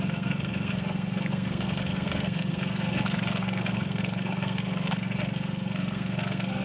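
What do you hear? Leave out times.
Motorcycle engine running at a steady speed while riding, an even drone with no change in pitch.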